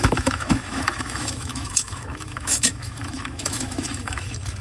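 Scattered light clicks and clinks of long metal tongs tapping against a plastic basin of scorpions, with one sharp click about two seconds in.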